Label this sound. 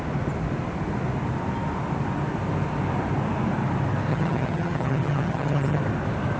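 traffic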